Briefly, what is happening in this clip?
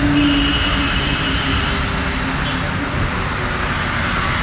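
Steady road traffic noise from a busy road, with cars and motorbikes running past.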